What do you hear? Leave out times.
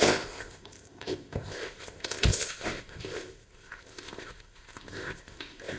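Hands squeezing and kneading homemade slime mixed with foam beads and glitter, giving a run of short, irregular sticky crackles and squelches.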